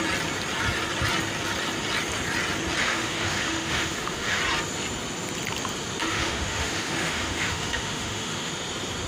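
A metal spoon stirring sugar syrup in a metal pot on the stove, with repeated swishing strokes and a few clinks of the spoon against the pot. The stirring keeps the sugar dissolving into the syrup.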